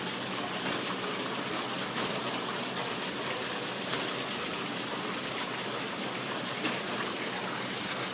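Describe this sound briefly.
Water from an ornamental rock fountain's small waterfall splashing steadily into its fish pool, with a few faint clicks.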